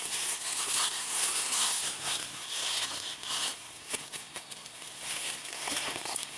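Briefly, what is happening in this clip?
Dry oak leaves and grass rustling and crackling under a hand digging in the leaf litter.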